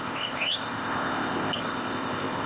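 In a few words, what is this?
bulbul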